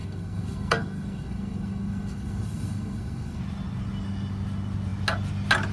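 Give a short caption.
A steady low hum runs under a few short, sharp sounds.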